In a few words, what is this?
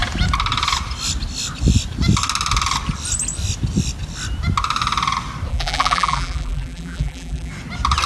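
bird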